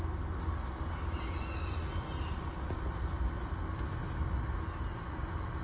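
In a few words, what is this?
cricket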